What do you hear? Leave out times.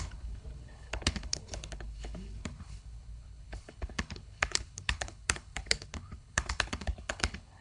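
Typing on a computer keyboard: quick, irregular key clicks as a sentence is typed out, in runs broken by short pauses.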